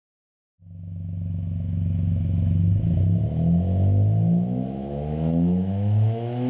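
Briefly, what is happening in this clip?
Suzuki Jimny JB64W's turbocharged three-cylinder engine running through a BLITZ NUR-SPEC Custom Edition stainless exhaust.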